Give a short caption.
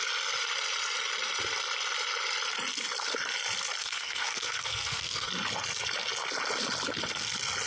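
Water spurting steadily from a garden hose, with splashes as a dog bites and laps at the jet.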